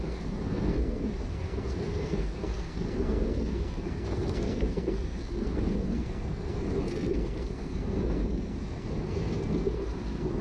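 Wind buffeting the microphone of a camera on the bow of a rowing shell moving through the water, a low rumble that swells and fades every second or so.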